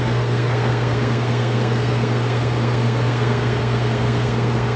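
Steady low machinery hum, a constant drone with fainter higher tones and an even hiss over it, with a couple of faint ticks near the end.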